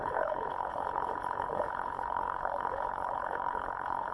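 A loud, steady whine on one pitch with a band of hiss around it.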